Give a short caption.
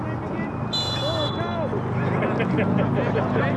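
Distant voices of spectators and players calling across a soccer field.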